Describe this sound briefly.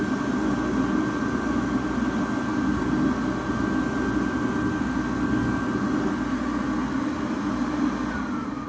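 Excel Dryer Hands On hand dryer running, a steady rush of air with a high motor whine.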